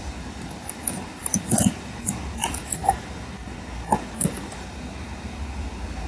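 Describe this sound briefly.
Computer keyboard keys clicking as a word is typed.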